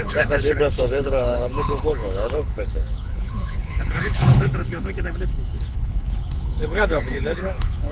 Pedios Areos, park, Athen - men playing backgammon
elderly men talking politics and playing backgammon in the shadow of a tree, on a hot spring day.
(Sony PCm D50, DPA4060)
Athina, Greece, 7 April 2016